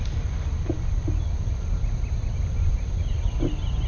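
Outdoor field ambience: a steady low rumble, a few soft short sounds, and faint songbird chirps near the end.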